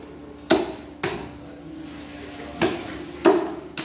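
Meat cleaver chopping a whole cooked duck into pieces on a paper-covered table: about six sharp chops at an uneven pace.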